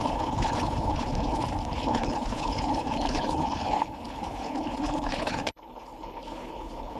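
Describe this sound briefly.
Mountain bike riding heard from an action camera on the bike. Scattered clicks and rattles on a woodland trail give way to a steady rush of tyres rolling and wind on the microphone.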